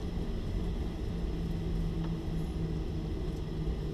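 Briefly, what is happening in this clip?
Steady low rumble and hum inside the cabin of a Boeing 737-800 on the ground, its CFM56 engines at idle power.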